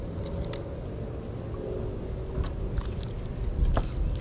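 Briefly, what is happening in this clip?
Fillet knife scraping and ticking faintly against a cero mackerel's flesh and the cleaning board during filleting.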